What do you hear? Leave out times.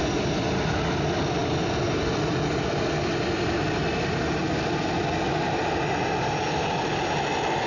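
Airbus A319 airliner's twin jet engines at take-off power through the take-off roll and lift-off, loud and steady.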